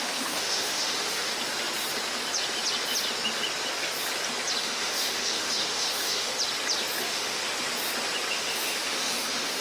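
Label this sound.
stream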